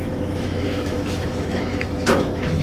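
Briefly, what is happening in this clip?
Toshiba rope-type elevator car running with a steady low hum after its doors have shut.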